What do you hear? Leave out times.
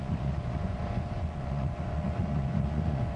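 Tow boat's engine running steadily at speed while pulling water-skiers, with the rush of the wake and wind buffeting the microphone.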